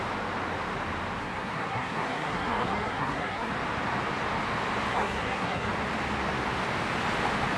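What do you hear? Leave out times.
A car driving past on the street.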